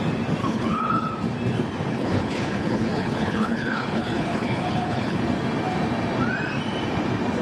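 Indian Railways passenger coaches rolling slowly along the platform, a steady rumble of wheels on rails. Three brief, faint wheel squeals rise and fall over it.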